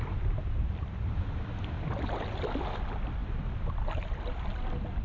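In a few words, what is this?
kayak paddle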